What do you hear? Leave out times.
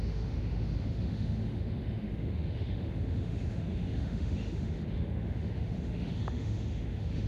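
Open-air background with a steady low rumble.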